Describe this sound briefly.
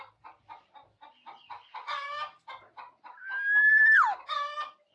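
Black-naped oriole (kepodang) calling.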